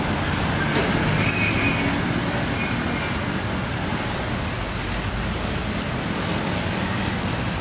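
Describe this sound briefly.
Heavy diesel trucks and other traffic passing close by on a road, a steady low engine and tyre rumble.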